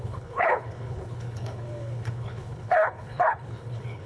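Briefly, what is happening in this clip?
A dog barking.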